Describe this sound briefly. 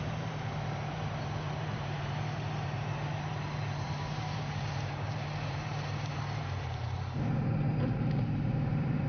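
Caterpillar 973C track loader's diesel engine running steadily under work.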